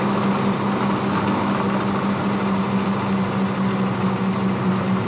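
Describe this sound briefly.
Bus engine and road noise inside the passenger cabin.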